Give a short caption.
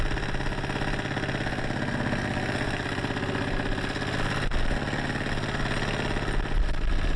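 Single-cylinder Kubota ZT155 diesel engine of a two-wheel walking tractor running under load, chugging as it hauls a trailer of rice through mud.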